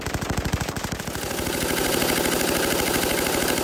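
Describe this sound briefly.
M249 SAW light machine gun (5.56 mm) firing long, sustained automatic bursts, a dense rapid stream of shots.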